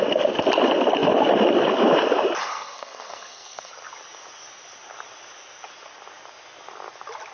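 Loud, choppy water splashing for about three seconds as a chatterbait lure is worked at the surface right beside the boat. Then it drops to soft water sounds with scattered faint ticks.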